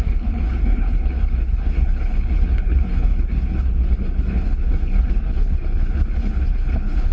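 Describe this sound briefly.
Mercury 115 Pro XS outboard motor running steadily at speed on a RIB under way, with heavy wind buffeting on the microphone. The owner considers the engine under-propped on a 21-pitch prop.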